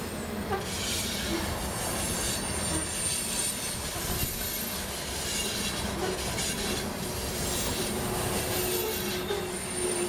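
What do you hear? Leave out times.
Coal train's steel hopper cars rolling past: a continuous rumble of wheels on rail with repeated clacks over the rail joints and thin, high wheel squeal that comes and goes.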